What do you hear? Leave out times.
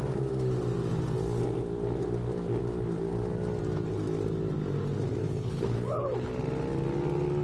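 Small single-cylinder four-stroke pitbike engine running hard while riding, its pitch rising and falling continually with the throttle, with a few quick revs upward.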